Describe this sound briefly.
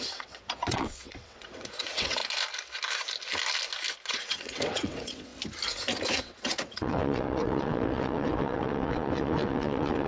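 Keys jangling and rustling with scattered clicks inside a car as the driver settles in.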